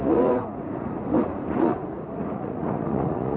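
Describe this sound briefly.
Dirt bike engine revving up and down constantly as it is ridden, with a few sharp knocks from the bike over rough ground.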